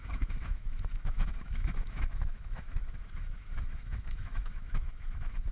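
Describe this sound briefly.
Mountain bike riding down a bumpy, rutted dirt singletrack, picked up by a camera on the rider or bike: a steady low rumble of tyres and wind with frequent irregular clicks and rattles as the bike hits bumps.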